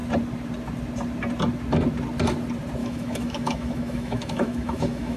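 Light scattered ticks and clicks of a hand screwdriver turning a brass screw up through a microwave door into its handle, with two louder clicks about two seconds in.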